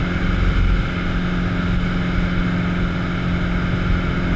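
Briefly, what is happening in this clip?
Piper Warrior's four-cylinder Lycoming piston engine and propeller droning steadily in cruise flight, heard inside the cockpit with a constant rush of airflow.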